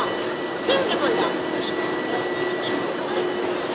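Steady hum and rush of a stationary electric regional train at the platform, with a faint high whine held throughout. Voices break in briefly near the start and about a second in.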